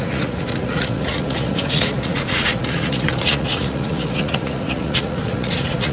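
Hand scissors cutting through a sheet of paper: quiet, irregular snips with light paper rustle.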